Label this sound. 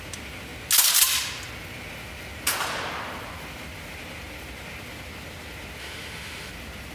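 shotgun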